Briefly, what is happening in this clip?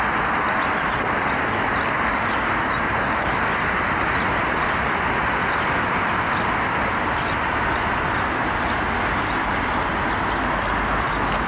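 Many short, high chirps from small birds, scattered throughout over a steady, broad rushing background noise.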